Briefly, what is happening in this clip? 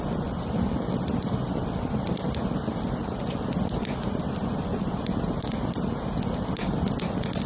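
Campfire of split wood stacked in a teepee, burning steadily. A low rush of flame runs under irregular crackles and sharp pops from the burning wood.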